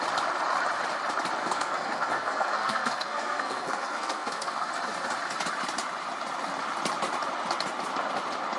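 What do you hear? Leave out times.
Ride-on miniature railway train running along the track.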